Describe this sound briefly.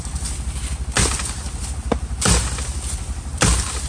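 Bamboo being chopped with a blade.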